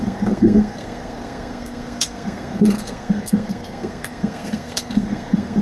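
Scattered light taps, clicks and small thumps from a hand working a laptop keyboard and handling pen and paper on a small table, at irregular moments over a faint steady hum.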